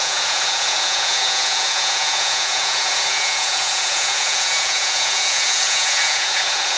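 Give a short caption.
Horizontal band sawmill running steadily while its blade cuts lengthwise through a log, a continuous high hiss of sawing.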